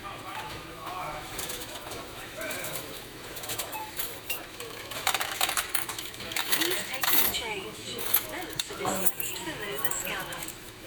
Magdalen Str., Oxford - supermarket, closing time
supermarket, near closing time, clean up, had to ask how the self service cash point works
(Sony D50, OKM2)
Oxford, Oxfordshire, UK, March 2014